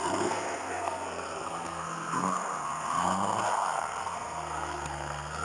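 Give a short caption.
Nissan GQ Patrol four-wheel drive's engine revving under load as it climbs a rutted muddy hill track, the pitch rising in surges several times as the driver gets on the throttle.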